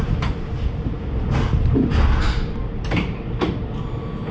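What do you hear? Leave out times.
Dresden's new NGT DXDD low-floor tram running along its line, heard from inside: a steady rumble with a whine.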